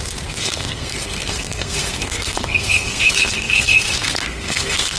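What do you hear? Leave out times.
Outdoor nature ambience with birds chirping.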